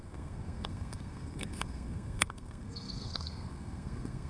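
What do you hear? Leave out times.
Border collie puppy chewing a pine cone: scattered sharp cracks and crunches.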